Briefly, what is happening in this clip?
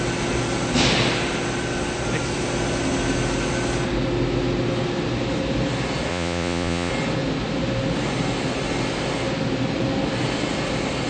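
Steady hum of a powered-up CNC turning center.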